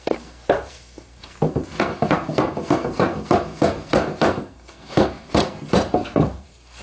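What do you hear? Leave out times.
Wooden parts and tools knocking on a workbench as glued, doweled sections of a chair rocker are fitted and clamped. Scattered single knocks come first.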